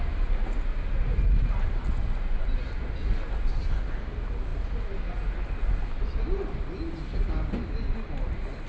Walking through the old neighborhoods, Traffic Sound, Binaural recording, Zoom H6+ Soundman OKM II
Shanghai, China, 25 November 2013